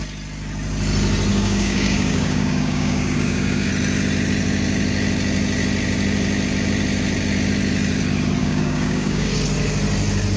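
Diesel engine of a CFM D1M diesel multiple unit running steadily at a standstill, a low hum with a hiss over it that swells up about half a second in.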